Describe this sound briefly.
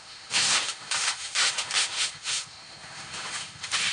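A small shovel scraping and scooping loose, dry earth in a series of short strokes.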